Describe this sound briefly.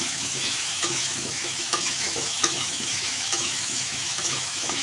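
Potato chunks sizzling steadily in hot mustard oil in a kadai, stirred with a spatula that clicks and scrapes against the pan now and then.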